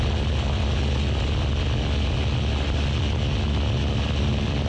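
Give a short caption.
Tecnam P2002's Rotax 912 engine and propeller running at full power, a loud steady drone with wind rushing past, through the takeoff roll and climb-out of a touch-and-go.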